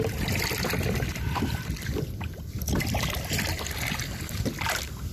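Wind buffeting the microphone and water slapping against a plastic kayak's hull, with many short knocks and clatters of gear being handled in the boat.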